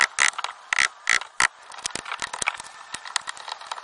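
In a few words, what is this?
router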